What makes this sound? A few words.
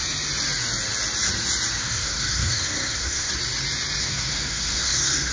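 electric motor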